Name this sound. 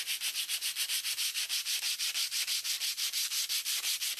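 hand sanding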